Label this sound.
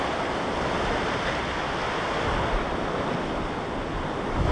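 river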